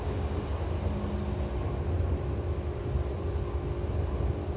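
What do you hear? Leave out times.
Seibu New 2000 series electric commuter train running along the line, heard from inside the car: a steady low rumble of wheels and running gear with faint humming tones over it.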